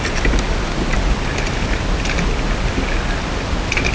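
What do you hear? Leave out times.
Rowing on calm water.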